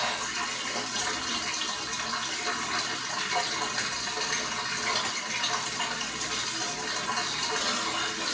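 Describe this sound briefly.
Steady hiss of running water.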